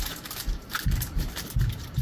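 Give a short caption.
Foil booster-pack wrapper crinkling and tearing as it is opened by hand.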